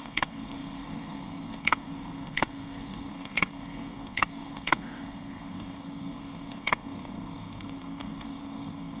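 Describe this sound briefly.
Computer mouse clicking, about ten sharp clicks at irregular intervals, some in quick pairs, as cells are selected, copied and pasted in a spreadsheet. A faint steady low hum runs underneath.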